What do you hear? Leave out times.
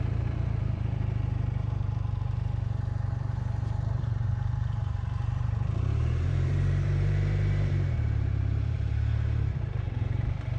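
1978 Honda CB400A Hondamatic's air-cooled parallel-twin engine running on the road, its pitch rising and falling several times as the throttle is opened and closed. It pulls without stutter on the swapped-in set of rebuilt VB24 carburetors.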